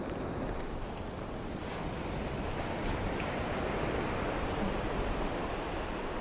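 Ocean surf breaking and washing up the beach in a steady hiss, with wind buffeting the microphone.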